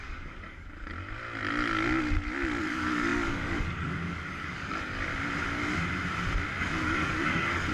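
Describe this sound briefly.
Motocross bike engine heard onboard while riding a dirt track, revving up and easing off again and again through corners and straights.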